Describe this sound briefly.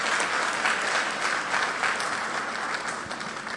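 Audience applauding.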